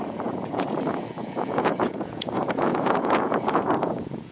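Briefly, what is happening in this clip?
Wind buffeting the microphone.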